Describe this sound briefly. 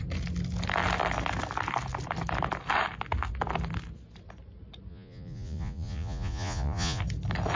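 A utility knife blade shaving dry bars of soap. It starts with faint crisp crackles and ticks as a pale bar is pared.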